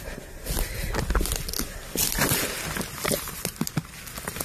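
Irregular crunching and crackling of dry forest-floor litter being stepped on and disturbed, about a dozen sharp cracks spread unevenly through the moment.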